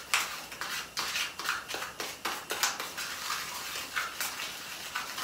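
Spoon beating a thick paste of baking soda, honey and lemon juice in a small cup: faint, quick, irregular clicks and scrapes of the spoon against the cup, several a second.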